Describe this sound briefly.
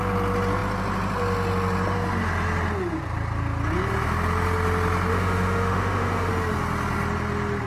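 Case 580K backhoe's four-cylinder diesel engine running as the machine drives and maneuvers, with a steady high tone over the engine drone.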